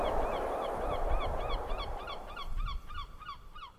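Birds calling in short repeated notes, each bending in pitch, a few a second and coming thicker in the second half, over a low rumbling haze that fades away.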